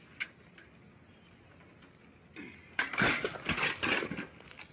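A child's bicycle breaking apart under a heavy adult rider and crashing onto concrete. The crash is a loud, jumbled clatter starting about two and a half seconds in and lasting some two seconds, with a thin high tone running through it.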